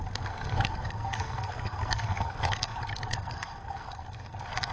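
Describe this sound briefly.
Mountain bike rolling over a stony dirt track, with tyres crunching on gravel and many small rattles and clicks from the bike. A steady low rumble of wind buffets the camera's microphone.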